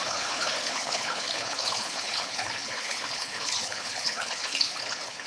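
Water poured in a steady stream from a plastic bottle into a curry in a metal kadhai, splashing into the gravy as the curry is topped up with water.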